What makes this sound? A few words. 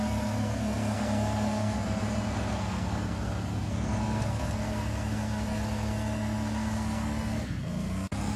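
golf cart engine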